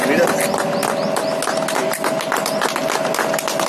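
A small group clapping hands: sharp, uneven claps, several a second, with a voice heard briefly early on.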